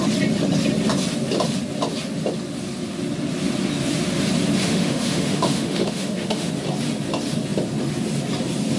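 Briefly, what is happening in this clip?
Stir-frying in a wok over a gas wok burner: a steady burner roar under the sizzle of food, with a metal ladle scraping and clinking against the wok as the ingredients are tossed, scattered through the whole stretch.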